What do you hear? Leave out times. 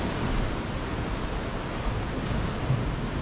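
Steady rushing noise of ocean surf inside a sea cave.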